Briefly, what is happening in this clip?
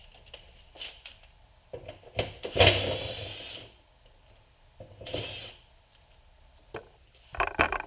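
Hand tools clicking and clattering as a 10 mm socket is picked from a tool rack and the bolts holding the rear hatch's pull handle are worked out.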